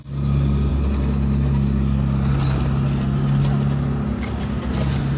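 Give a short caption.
Heavy diesel engine of paving equipment running steadily close by, a low even drone with scattered small clicks and rattles over it.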